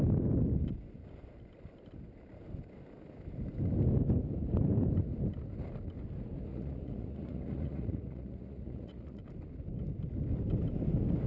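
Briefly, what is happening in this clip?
Wind buffeting the microphone and skis running over packed, groomed snow during a fast downhill run, a low rumble that swells into louder stretches and eases off several times.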